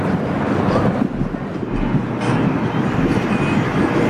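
Outdoor city ambience: a steady, loud rumble of traffic.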